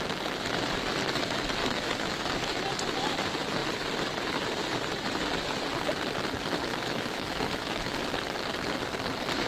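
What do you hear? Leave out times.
Steady rain falling, pattering on a fabric umbrella held overhead, with scattered individual drop taps.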